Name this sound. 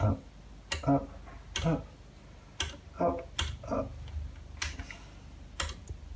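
rotary switch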